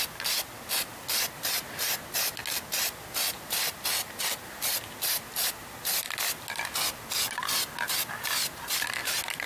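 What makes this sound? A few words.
spray paint can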